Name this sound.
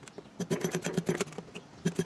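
knocking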